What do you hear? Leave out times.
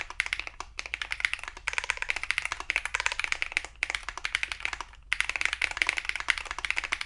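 Typing on an Epomaker GK96XS aluminum mechanical keyboard with lubed Holy Panda tactile switches, PE foam, a tape mod and neoprene case foam.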